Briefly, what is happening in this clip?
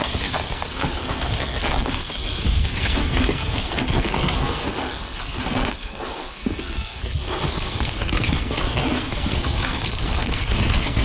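Mountain bike ridden over a dirt singletrack: tyres rolling over dirt and roots, with the bike rattling and knocking over the bumps and a steady low rumble of wind on the camera.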